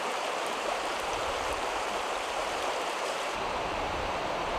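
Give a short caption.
Shallow creek water rushing over stones and rapids in a steady rush.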